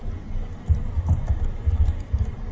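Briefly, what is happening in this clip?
Typing on a computer keyboard: a scatter of short key clicks at an uneven pace, as short IDs are entered.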